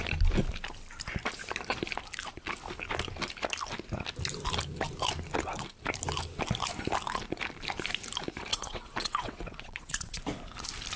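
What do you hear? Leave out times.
Close-miked open-mouth chewing and lip smacking while biting into and tearing baked chicken leg meat, a dense irregular stream of clicks and smacks.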